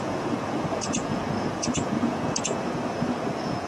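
Computer mouse button clicking faintly: four quick press-and-release pairs of clicks, a little under a second apart, over quiet room tone.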